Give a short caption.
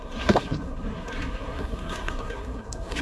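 Kayak paddling on calm water: paddle blades dipping in, with a few short, irregular splashes and drips off the blades.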